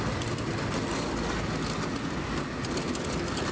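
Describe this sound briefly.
Steady road and traffic noise while riding along a city street among cars and motor scooters, with a continuous rush of wind over the microphone.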